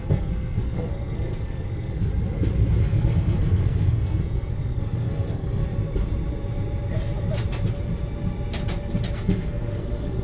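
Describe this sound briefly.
Indian Railways express train running at speed: heavy rumble of coach wheels on the track, with clicks as they pass over rail joints.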